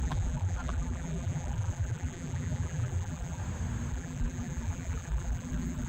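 Outdoor background: a steady low rumble with a faint, steady high-pitched hum over it, and two faint clicks about half a second apart near the start.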